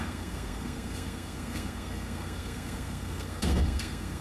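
A door banging shut about three and a half seconds in, with a smaller latch click just after, over a steady low hum.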